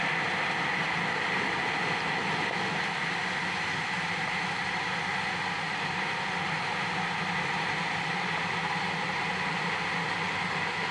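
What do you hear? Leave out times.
Steady mechanical hum with a high whine, heard underwater, with no breaks.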